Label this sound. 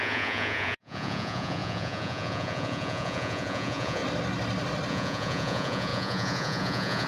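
truck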